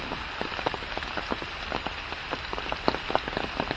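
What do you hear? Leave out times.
Steady rain falling on forest foliage and a wet path: an even patter with many close, separate drop hits scattered irregularly through it.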